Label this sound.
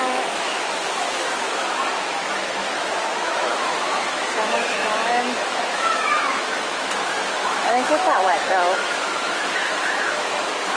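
rapids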